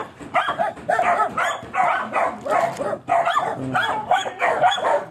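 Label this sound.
dog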